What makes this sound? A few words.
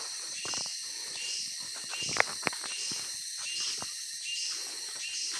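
insects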